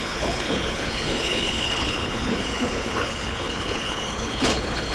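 Amtrak passenger train rolling through the station, heard from inside the coach: steady rumble of the running gear, with a high steel-wheel squeal on the rails that sets in about one and a half seconds in and holds. There is one sharp click near the end.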